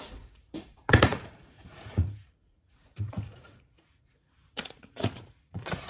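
Several irregular thuds and rustles of kitchen handling, with short quiet gaps between them. The loudest thud comes about a second in.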